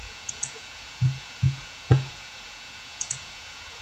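Scattered clicks of a computer keyboard and mouse on a desk: a few soft thumps about a second to two seconds in, the last one sharpest, and a couple of faint high ticks.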